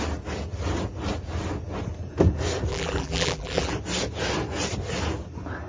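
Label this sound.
rag wiping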